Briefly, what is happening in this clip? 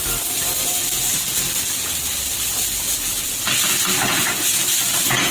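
Food sizzling in pans on a gas range, a steady hiss.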